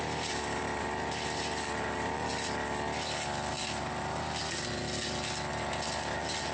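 Brush cutter engine running steadily at cutting speed as it clears undergrowth, its pitch dipping slightly about three seconds in, with frequent short sharp clicks.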